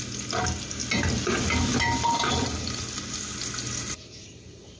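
Chopped onion and garlic sizzling as they fry in an aluminium pot, with a slotted spoon stirring and scraping against the pot. The sizzle cuts off suddenly about four seconds in.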